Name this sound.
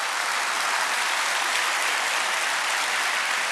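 audience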